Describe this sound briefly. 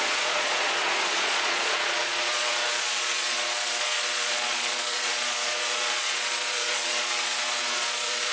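A 6-inch Tesla coil firing: its sparks make a loud, harsh buzz over a steady droning pitch.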